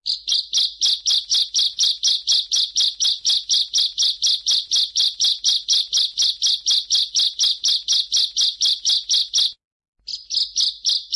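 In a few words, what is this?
bird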